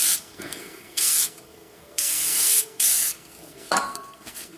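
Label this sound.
aerosol spray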